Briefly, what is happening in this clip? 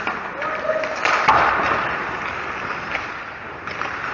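Ice skates scraping and carving on a hockey rink's ice, with scattered clacks of sticks and puck.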